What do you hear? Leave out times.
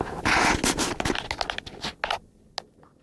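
Scattered sharp clicks and knocks.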